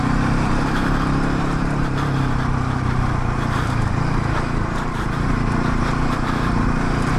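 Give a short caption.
Royal Enfield Himalayan 450's single-cylinder engine running as the bike is ridden over a trail of loose sand and stones.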